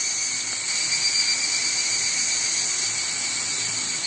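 A chorus of insects calling: several steady, high-pitched shrill tones layered together, unbroken throughout.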